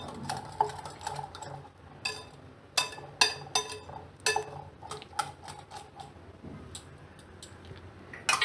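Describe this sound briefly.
A spoon stirring yogurt with cucumber and spices in a glass bowl, making irregular clinks and scrapes against the glass.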